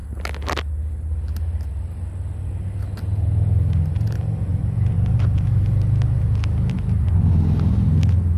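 Low rumble of a passing motor vehicle, building over a few seconds and easing off near the end, with faint scattered clicks.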